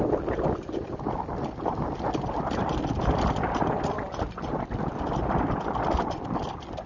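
Wind buffeting the microphone and tyre noise from a bicycle rolling along a paved road, an uneven rushing that rises and falls.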